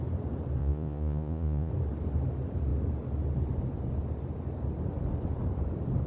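Wind buffeting an outdoor camera microphone: a loud, steady low rumble that swells and eases slightly.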